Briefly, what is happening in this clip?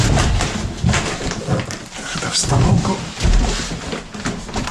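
Packaging being handled: irregular rustling of plastic wrapping and cardboard, broken by several dull thumps as boxes and gear are moved about.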